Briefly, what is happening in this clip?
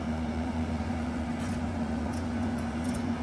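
Hyundai crawler excavator's diesel engine running steadily under load, with a steady hydraulic whine over its deep drone. A few faint knocks come from the bucket striking soil and rock.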